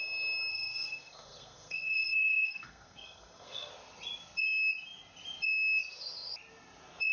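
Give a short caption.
Piezo buzzer of a homemade laser-beam alarm sounding one high, steady beep tone, switching on and off as the beam to the optical-mouse sensor is broken and restored.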